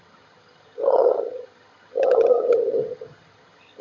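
Pigeons cooing: a short coo about a second in, then a longer, slightly falling coo about two seconds in, with a few faint clicks during the second coo.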